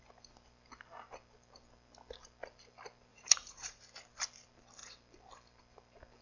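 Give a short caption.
A person chewing a crusty, double-layered pizza slice: irregular soft crunches and mouth sounds.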